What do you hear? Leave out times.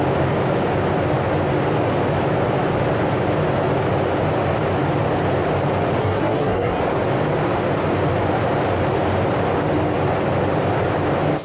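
Paint spray booth ventilation fans running: a loud, steady rush of air with a low, even hum.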